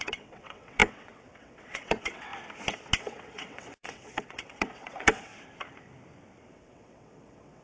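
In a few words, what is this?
sewer camera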